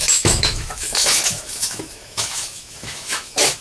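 Scattered rustles and knocks among plastic bags and containers, with a thud about half a second in.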